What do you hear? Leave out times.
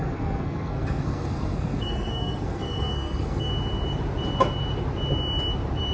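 Alexander Dennis Enviro500 double-decker bus heard from the lower deck.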